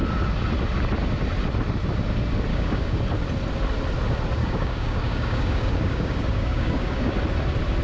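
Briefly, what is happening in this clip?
Suzuki V-Strom 650 XT's V-twin engine running at a steady cruise, with wind rushing over the microphone.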